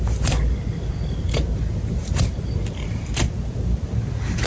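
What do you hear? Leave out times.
Tungsten NJT Nebu 2.0 fidget spinner being flicked by a finger as it spins in the hand.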